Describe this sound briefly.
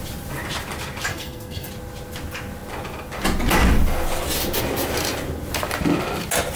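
Desk handling sounds: scattered sharp clicks and knocks as scissors and drawing tools are put down on a paper-covered drawing board, with short spells of paper rustling and sliding.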